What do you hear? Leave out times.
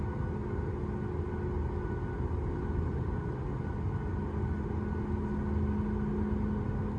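Cabin noise of a Boeing 737 MAX 8 heard from a window seat: its CFM LEAP-1B turbofan engines and the airflow make a steady, loud rumble with a few steady tones. A low hum rises and fades several times.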